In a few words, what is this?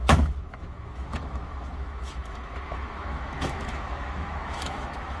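car door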